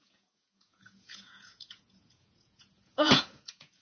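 A boy lets out one sudden, loud blast of breath about three seconds in, a burning reaction to an extremely spicy chicken wing. It is quiet before it.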